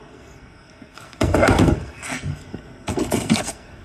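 Two short bursts of knocks and clatter, about one and a half seconds in and again around three seconds in: objects being handled and set down on a hard surface.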